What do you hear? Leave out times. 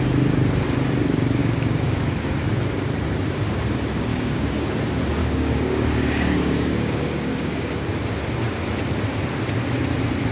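Steady road traffic rumble, motorcycles and cars passing close by, swelling and fading as they go.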